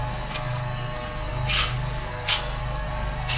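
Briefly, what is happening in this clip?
Steady engine-room machinery hum with a low throb, and irregular sharp metallic clicks as a valve handwheel is turned by hand.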